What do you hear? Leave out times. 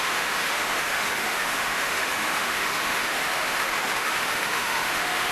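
Large theatre audience applauding steadily, a dense, even sound of many hands clapping that holds at the same level throughout.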